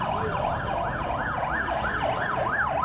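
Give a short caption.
Ambulance siren on a fast yelp.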